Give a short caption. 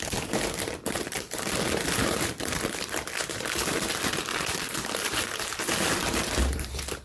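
A clear plastic bag crinkling as hands open it and handle the plastic packets of diamond-painting drills inside. It comes in stretches.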